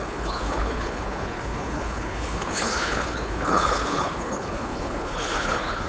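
A person breathing close to the microphone, a string of short breaths every second or two, over a low steady rumble.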